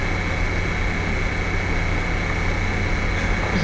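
Steady low hum and hiss with a thin high-pitched whine; a man's voice begins a word at the very end.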